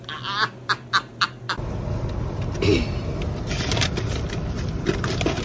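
A rapid run of short, quack-like calls, about five a second. About one and a half seconds in it gives way to the steady low rumble of a car heard from inside the cabin, with a few small clicks.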